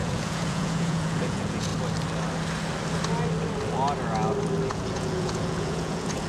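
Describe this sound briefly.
Distant jet roar from the Blue Angels' F/A-18 Hornets flying in formation.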